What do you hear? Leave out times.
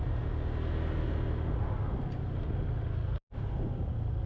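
Motor scooter engine running while riding, with wind rushing on the microphone.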